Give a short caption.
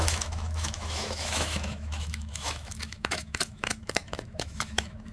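Kitchen knife cutting through a crunchy, oven-baked garlic bread slice.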